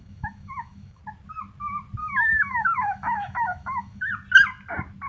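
Young puppy whining and whimpering in a rapid string of short high cries, thickest in the middle, with one sharp, louder yelp near the end. The whining comes from a puppy that cannot climb up a step.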